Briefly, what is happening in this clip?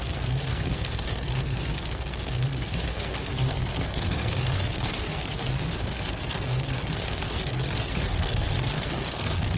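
Heavy storm rain beating on a car's windscreen and roof, heard from inside the moving car as a steady, dense hiss over a low rumble from the car.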